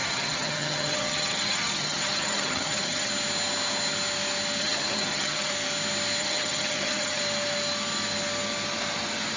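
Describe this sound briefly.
Caramba Auto 5.0 corded wet/dry canister vacuum cleaner running at full power.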